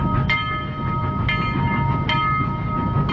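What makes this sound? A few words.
train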